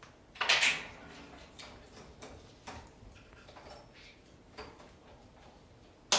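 Parrots moving about a wooden play stand, their beaks and feet scraping and clicking on the ladder and perches: one short scrape about half a second in and a louder cluster near the end, with faint clicks between.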